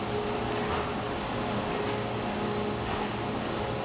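Injection molding machinery running: a steady mechanical hum with a couple of steady tones over a dense noise.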